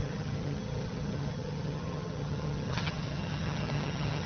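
Pitts S-1S biplane's engine running at idle power as the plane rolls out after touchdown, a steady low rumble, with a brief click about three seconds in.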